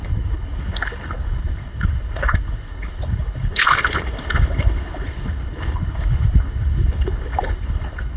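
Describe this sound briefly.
Low rumbling water movement around a camera at or under the water's surface.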